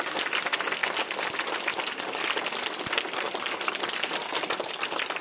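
Crowd of schoolchildren applauding: many hands clapping in a dense, steady patter.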